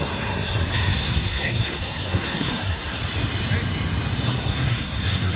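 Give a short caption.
CSX Q125 double-stack intermodal freight train rolling past, its cars giving a steady loud rumble on the rails. High-pitched squealing from the wheels comes and goes over it throughout.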